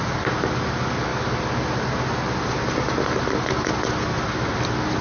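Light taps and paper handling noises as a stamped card is flexed and tapped over a jar to knock excess embossing powder back in: one sharp tap about half a second in, then a flurry of small ticks and taps about three seconds in, over a steady low hum.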